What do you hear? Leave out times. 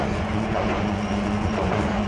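Single-car diesel railcar running on single track, heard from inside the cab.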